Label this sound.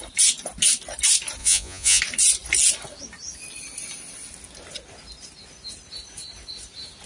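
ratchet wrench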